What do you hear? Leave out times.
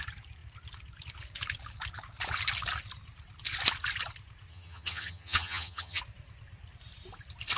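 Hands splashing and sloshing in shallow muddy water while a catfish thrashes at the surface.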